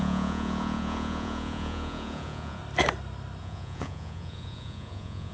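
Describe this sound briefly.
A motor vehicle engine running with a steady low hum.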